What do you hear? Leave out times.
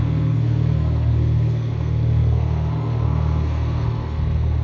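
Lifeboat's diesel engines droning steadily under power.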